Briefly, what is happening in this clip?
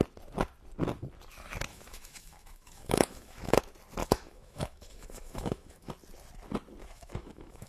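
Humidifier-grown freezer frost being bitten and chewed close to the microphone: irregular crisp crunches and crackles, with a few louder clusters of bites.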